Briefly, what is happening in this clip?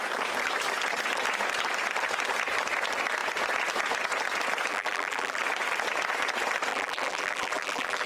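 Audience applauding.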